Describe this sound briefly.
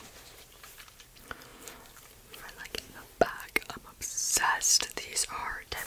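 A woman whispering close to the microphone.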